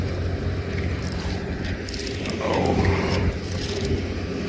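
A hooked peacock bass splashing at the water's surface as it is hauled in, the splashing strongest about two and a half seconds in, over a steady low motor hum.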